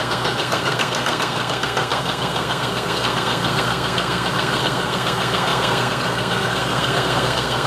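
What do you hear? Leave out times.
Fly cutter on a vertical milling machine taking a light finishing pass across quarter-inch steel: a steady machining noise with a rapid, even ticking as the single tool bit strikes the work on each turn of the spindle.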